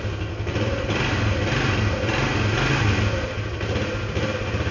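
Honda XL175's single-cylinder four-stroke engine running on the choke just after a cold kick-start, the revs rising and falling a little. It will not start cold without choke, which the owner suspects comes from a slightly gummed-up carburetor.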